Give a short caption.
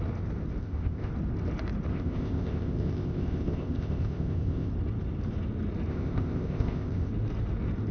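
Airbus A380 cabin noise on take-off: its four Rolls-Royce Trent 970 engines at take-off thrust, heard through the cabin as a steady loud roar.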